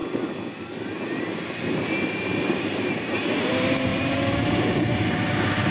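Electric motor and propeller of a radio-controlled Cessna 336 Skymaster model powering up for a takeoff run across a grass field. The sound grows steadily louder, and about two thirds of the way in a motor whine comes in and rises slightly in pitch.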